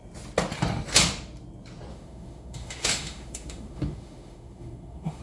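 Click-type torque wrench on a car wheel's lug nuts: a few sharp clicks and knocks, the loudest about a second in. The click is the wrench signalling that the nut has reached its set torque and needs no more tightening.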